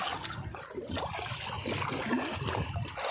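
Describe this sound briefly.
Sea water sloshing and splashing against the side of a small outrigger boat, with a marlin held alongside the hull; a few sharp knocks are heard.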